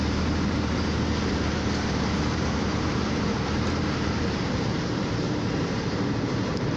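Diesel truck engine running steadily under the hiss of tyres on a wet highway, heard from inside the cab. The low engine drone eases a little about four and a half seconds in.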